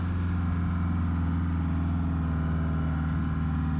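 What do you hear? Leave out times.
Oliver tractor's diesel engine running steadily under way.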